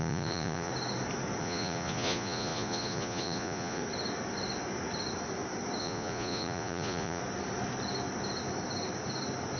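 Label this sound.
cricket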